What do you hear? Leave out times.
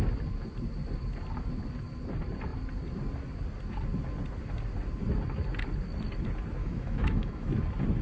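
Wind buffeting the microphone of a vehicle moving along a road, a steady low rumble.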